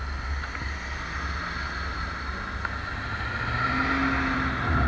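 Street traffic: a car's engine and tyres grow louder and pass, over a low rumble of wind on the microphone of the moving bike.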